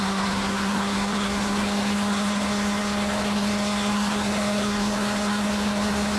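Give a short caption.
FX-79 flying wing's electric pusher motor and propeller running in flight, a steady hum over rushing wind noise, heard through the onboard action camera.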